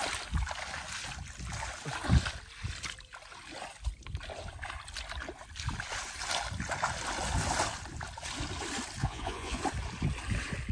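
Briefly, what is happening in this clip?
Bare feet wading and splashing through shallow standing water, with wind rumbling on the microphone.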